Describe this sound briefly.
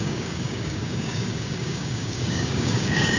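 Freight train tank cars rolling past close by, the wheels clattering over the rail joints in a steady clickety-clack over a continuous rumble.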